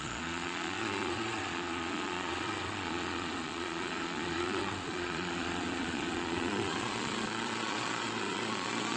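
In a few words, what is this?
diesel engine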